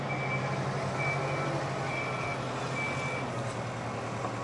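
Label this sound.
wheel loader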